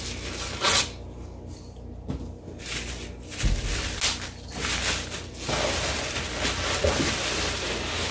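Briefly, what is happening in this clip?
Packaging being handled: bubble wrap rustling and crinkling, with foam packing blocks and a cardboard box being shifted and scattered knocks.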